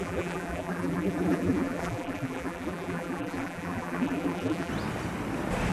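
Outdoor city street ambience picked up by a camcorder's built-in microphone: a steady rumble of distant traffic.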